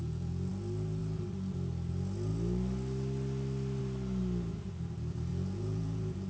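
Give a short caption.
Audi Sport quattro's turbocharged 20-valve five-cylinder engine, freshly built and on its first run, idling steadily.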